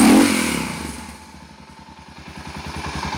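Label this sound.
motorcycle engine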